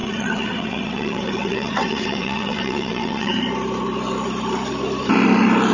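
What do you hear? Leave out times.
Diesel engines of a JCB 3DX backhoe loader and a Mahindra tractor running steadily.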